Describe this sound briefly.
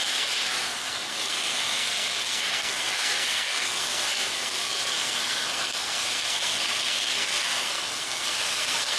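Chicken teriyaki pieces sizzling in a nonstick frying pan: a steady hiss that swells briefly several times as the pieces are turned and stirred with a spatula.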